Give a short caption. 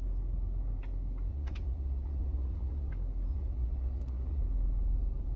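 Low, steady rumble and vibration of a Ford pickup at crawling speed in a slow turn.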